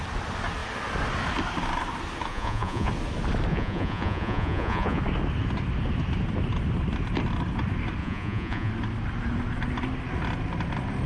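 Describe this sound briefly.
Road traffic passing close by, cars and trucks with tyre and engine noise, heard over the steady rush of wind on a moving bicycle's camera microphone.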